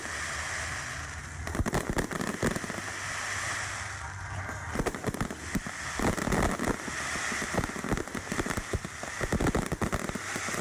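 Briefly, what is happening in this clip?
Fireworks finale: shells bursting in a continuous, rapid barrage of bangs over a dense crackle.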